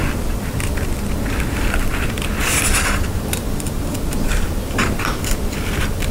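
Small scissors snipping around a stamped paper motif: a series of short, faint snips with paper rustling between them.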